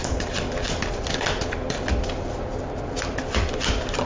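A tarot deck being shuffled by hand: an irregular run of light card-on-card clicks and flicks, the sharpest few near the end.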